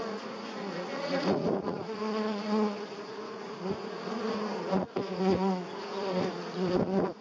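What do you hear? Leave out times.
Honeybees buzzing as they fly in and out of the hive entrance: many overlapping hums that rise and fall in pitch as single bees pass close by. A steady high-pitched tone runs underneath.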